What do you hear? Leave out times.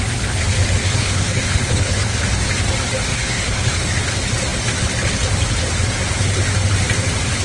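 Small garden koi pond waterfall splashing and trickling steadily.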